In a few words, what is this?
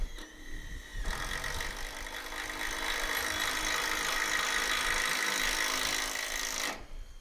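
cordless drill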